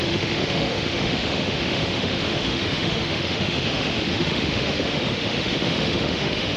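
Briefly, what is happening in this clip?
Steady rush of wind over the microphone of a motorcycle riding at a constant speed. Underneath is the faint, even tone of the 2003 Harley-Davidson V-Rod's liquid-cooled V-twin engine.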